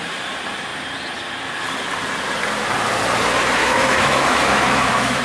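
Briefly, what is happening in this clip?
A road vehicle passing nearby.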